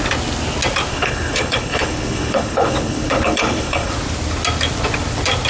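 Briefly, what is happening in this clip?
Irregular light clicks and taps of hands and parts being handled in an air-cooled VW engine bay.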